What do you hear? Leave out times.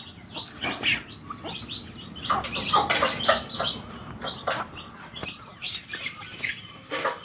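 A flock of chickens with chicks, clucking and chirping in many short calls while they feed.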